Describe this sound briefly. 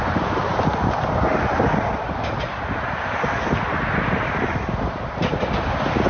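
Road traffic on the Golden Gate Bridge: a continuous rush of cars and trucks passing close by in the lanes beside the sidewalk, with a deep rumble.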